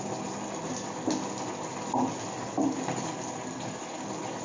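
Wooden spatula stirring in a non-stick kadai of simmering sauce with noodle balls, knocking against the pan three times, loudest about two seconds in, over a steady hiss.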